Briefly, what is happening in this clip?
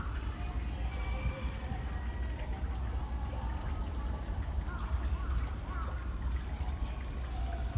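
Water trickling and dripping faintly into a pond.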